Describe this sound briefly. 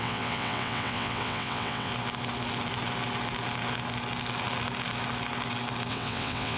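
Arc welding on thick steel plate: two long runs of steady hiss with a low hum from the welder.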